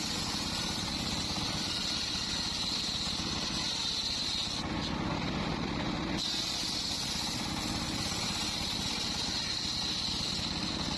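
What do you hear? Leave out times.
Homemade table-mounted circular saw ripping a mahogany slab: a loud, steady high whine of the blade cutting the wood.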